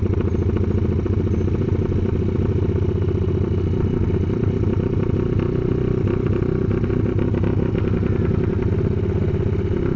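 Motorcycle engine running at a steady pace while riding, its exhaust pulsing evenly with little change in revs; it cuts off abruptly near the end.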